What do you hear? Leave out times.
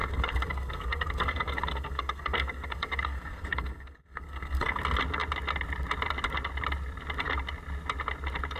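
Riding noise of a bicycle heard through an action camera in its case mounted on the rear rack: a steady low rumble of wind and road vibration with frequent small knocks and rattles.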